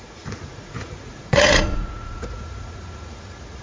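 A basketball free throw striking the metal rim of the basket: one sharp clang about one and a half seconds in that rings on briefly, followed by a faint bounce of the ball on the hardwood floor.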